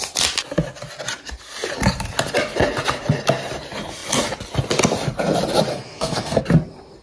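Cardboard box and small sachets handled on a table: uneven rustling and scraping with many light clicks and taps as the box holding a ceramic cup is opened. The handling stops about seven seconds in.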